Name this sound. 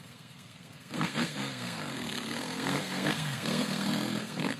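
motorcycle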